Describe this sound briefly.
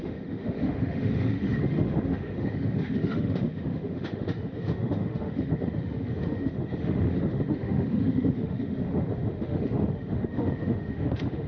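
Passenger express train running along the line, heard from aboard: a steady rumble of wheels on the rails, with a few sharp clicks.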